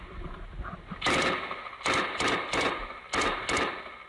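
Belt-fed machine gun firing a string of short, loud bursts in quick succession, starting about a second in.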